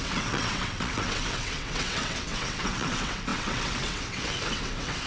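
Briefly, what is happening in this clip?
Freight train rolling past at close range, its wagon wheels clattering over the rail joints in a steady run of clicks.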